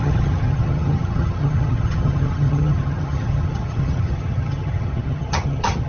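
Yutorito Line guideway bus running along, a steady low rumble heard from inside the cabin. A few sharp clicks come about five and a half seconds in, and a ringing chime-like tone starts right at the end.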